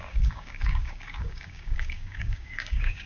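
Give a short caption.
A Labrador mix dog eating a soft rice-and-vegetable mash from a stainless steel bowl: wet smacking, lapping and chewing in quick irregular clicks.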